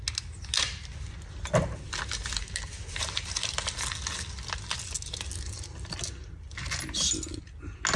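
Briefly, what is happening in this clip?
Small clear plastic hardware bag crinkling and tearing as it is worked open by hand, with a few sharper clicks.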